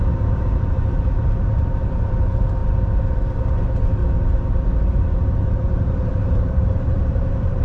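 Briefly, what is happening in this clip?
Volvo semi-truck driving at a steady speed: a constant low rumble of engine and road noise, with a steady hum on top that does not change.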